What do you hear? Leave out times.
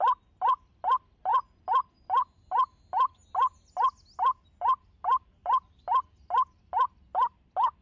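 White-breasted waterhen calling.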